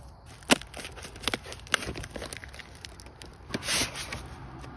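Plastic packaging of a Haidilao self-heating hot pot crinkling and crackling as it is handled and unwrapped, in scattered sharp crackles with a sharp crack about a second in and a longer crinkle or tear near four seconds in.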